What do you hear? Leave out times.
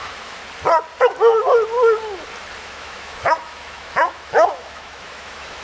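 Dogs barking and yipping in play.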